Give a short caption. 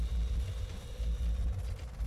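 Heavy machinery engine running.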